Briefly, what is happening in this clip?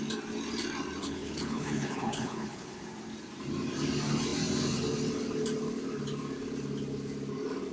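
Motor vehicle engine running.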